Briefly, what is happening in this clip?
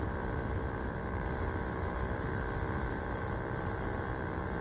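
Bajaj Dominar 400's single-cylinder engine running hard at highway speed, around 140 km/h, under heavy wind rush on the camera microphone.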